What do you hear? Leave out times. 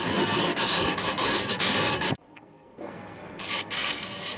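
Turning tool scraping and cutting a jackfruit-wood vase spinning on a wood lathe, an uneven rasping with many short strokes.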